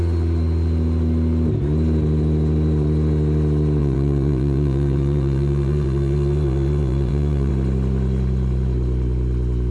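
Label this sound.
car engine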